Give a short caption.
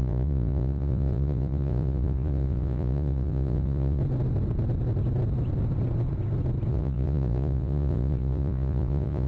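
Steady low rumble of background noise, with faint thin high tones above it.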